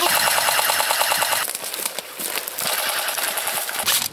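Airsoft rifles firing on full auto: a rapid, even rattle of shots that breaks off briefly a few times.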